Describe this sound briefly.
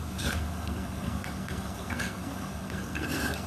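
Kitchen knife slicing tomatoes on a ceramic plate.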